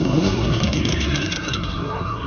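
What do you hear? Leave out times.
Quad bike and dirt bike engines running in a crowded lot, under a police siren wailing.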